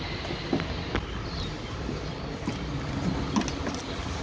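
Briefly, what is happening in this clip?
A screwdriver working the screws out of a plastic boot-lid trim panel: a few faint, scattered clicks over a steady low rumble.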